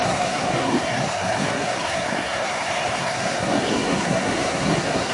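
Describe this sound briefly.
Fendt 720 Vario tractor's six-cylinder diesel engine running, with a steady high whine over it, as the tractor turns with a four-furrow reversible plough.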